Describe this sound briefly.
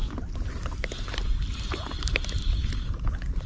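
Water splashing and sloshing close to a float tube while a large pike, about a metre long, is being fought, with many small sharp splashes over a low wind rumble on the microphone.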